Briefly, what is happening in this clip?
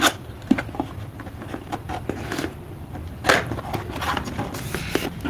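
Cardboard camera box being opened by hand: flaps scraping and rustling.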